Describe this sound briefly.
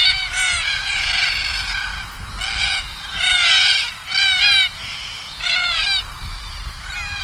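A flock of red-tailed black cockatoos calling.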